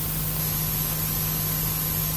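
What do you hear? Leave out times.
Steady hiss and low hum of an old film soundtrack.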